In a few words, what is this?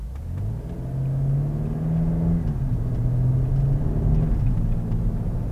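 SUV engine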